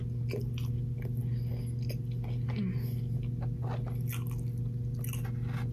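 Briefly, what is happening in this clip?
Close-miked chewing of Chick-fil-A waffle fries: irregular small crunches and mouth clicks as the fries are bitten and chewed, over a steady low hum.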